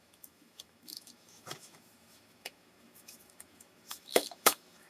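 Scattered small clicks and taps of plastic surprise eggs and toys being handled, with a few sharper clicks near the end.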